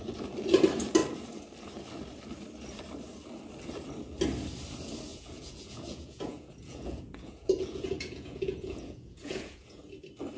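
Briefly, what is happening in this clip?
A buffalo being milked by hand into a steel bucket: a long run of short squirts of milk hitting the pail in an uneven rhythm.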